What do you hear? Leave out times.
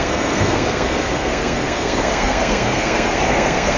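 Flowing river water rushing steadily, with a couple of small clicks.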